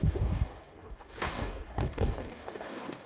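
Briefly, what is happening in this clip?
Kayak paddle strokes splashing and sloshing in a shallow, narrow stream, in irregular bursts.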